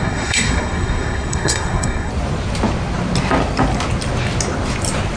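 Cutlery tapping and clinking against plates and bowls at a meal: a few light, scattered clicks over quiet room tone, the sharpest about half a second in, with faint eating sounds between.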